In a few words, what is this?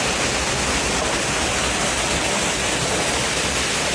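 frying food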